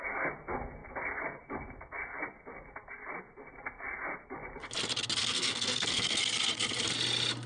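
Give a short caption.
A turning tool cutting a spinning monkey puzzle wood blank on a Jet mini lathe. It starts as a rapid, rough scraping.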